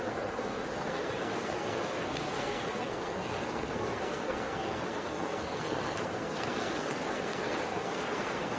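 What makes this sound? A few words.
water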